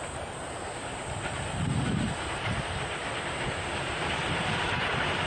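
Keihan 3000 series 'classic type' electric multiple unit running past, its wheel-on-rail noise growing louder as the train comes alongside, with a low thump about one and a half seconds in.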